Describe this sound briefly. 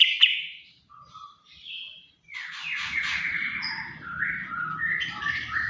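Cucak ijo (green leafbird) singing: loud, varied chirps, trills and whistled phrases in bursts with short pauses between them.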